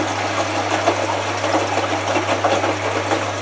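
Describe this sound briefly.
Hotpoint HF8B593 front-loading washing machine tumbling wet laundry during its final rinse, the drum turning and water sloshing over a steady low hum.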